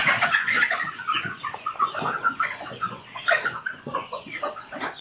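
A flock of chickens calling: many short, overlapping calls. The sound cuts off suddenly just before the end.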